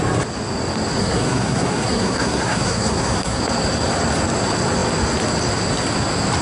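Insects in tropical forest shrilling steadily at two high pitches over a low background rush, with a couple of faint clicks around the middle.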